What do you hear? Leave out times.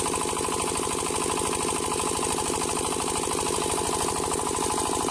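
8 hp single-cylinder diesel engine of a water pump set running steadily with a fast, even chugging beat, while the pump throws a gushing stream of water from its discharge pipe.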